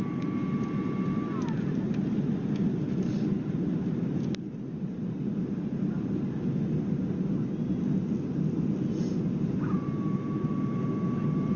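Boeing 737-400 cabin noise on approach: the steady rumble of the engines and airflow heard from a seat by the wing. Twice, a thin steady whine holds for about three seconds and then sags in pitch as it stops.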